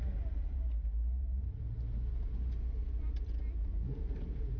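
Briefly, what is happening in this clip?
An off-road truck's V8 engine revving up and dropping back again and again, over a steady low rumble.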